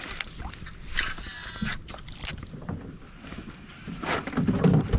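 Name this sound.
wind noise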